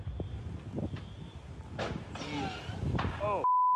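Steady rushing noise of a wind-driven wildfire broken by several sharp bangs, which the person filming takes for cars exploding, with a man's alarmed exclamations. Near the end a steady beep tone cuts in, a censor bleep over a word.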